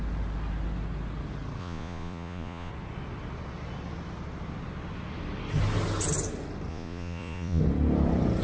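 Street traffic: cars and motor scooters running past on a busy road, a steady rumble with louder swells as vehicles pass close about five and a half seconds in and again near the end. The sound drops out suddenly for an instant just before the end.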